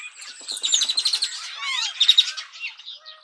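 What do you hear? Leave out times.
A flock of European starlings chattering, a dense, unbroken mix of overlapping chirps, clicks and rising and falling whistles.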